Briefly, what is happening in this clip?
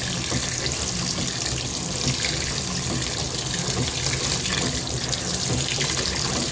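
Fisher & Paykel WL8060P1 washing machine filling with water: a steady rush of water coming in through the inlet, with a faint low hum underneath.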